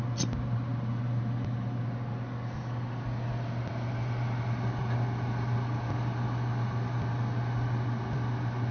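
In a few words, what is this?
hum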